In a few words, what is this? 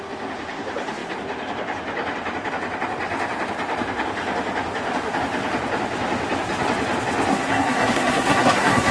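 steam locomotive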